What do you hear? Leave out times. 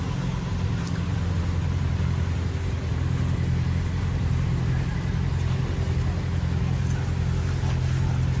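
Street traffic.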